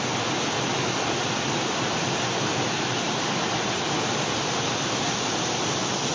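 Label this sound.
waterfall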